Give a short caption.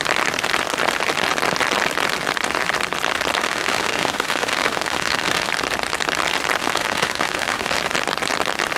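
Heavy rain falling on concrete and other hard surfaces: a dense, steady patter of drops.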